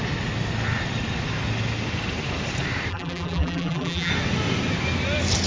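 Room ambience in a crowded exam hall: indistinct voices over a steady low hum.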